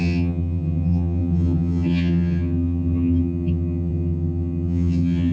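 Car engine idling, a steady low hum heard from inside the cabin, with three short sniffs as someone tears up.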